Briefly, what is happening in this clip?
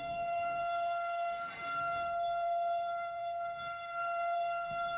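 Outdoor civil-defense warning siren sounding one steady, unchanging pitch under an approaching supercell, the typical tornado warning, with irregular low rushes of noise underneath.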